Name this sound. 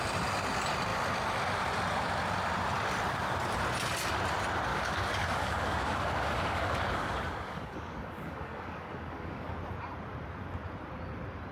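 jet engine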